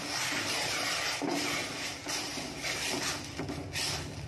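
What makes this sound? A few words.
sizzling pan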